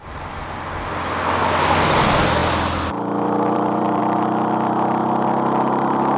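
Porsche 718 Cayman driving: a rush of engine and road noise builds for about three seconds, then cuts abruptly to the engine's steady note as the car comes on at constant revs.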